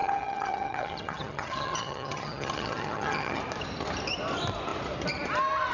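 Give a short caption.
Badminton play in a large sports hall: rackets strike shuttlecocks again and again with sharp clicks, from this court and neighbouring ones, mixed with players' voices and hall chatter that echo in the room.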